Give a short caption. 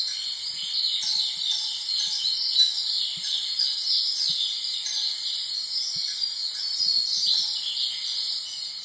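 Dense chorus of rapid, high chirping, crickets and birds, over a steady high hiss: a nature soundscape.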